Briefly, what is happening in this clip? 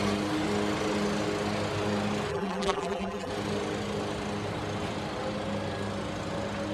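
Steady hum of a running motor.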